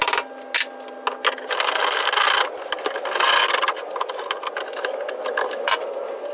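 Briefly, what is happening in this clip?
Hands working a hardwood tabletop glue-up on a bench.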